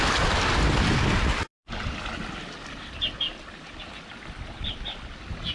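Wind buffeting the microphone as a loud rushing noise, cut off abruptly about one and a half seconds in. After that, a quieter wind rumble with a few short, high bird chirps, mostly in pairs.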